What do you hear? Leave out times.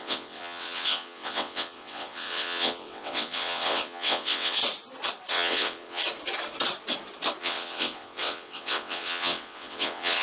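Small aluminium levers of a model mechanical signal-box lever frame being worked back and forth by hand.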